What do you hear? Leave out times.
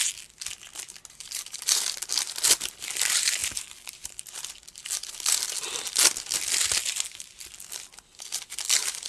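Foil wrappers of 2017-18 Donruss Basketball card packs crinkling and tearing as they are ripped open by hand, in repeated bursts with short lulls.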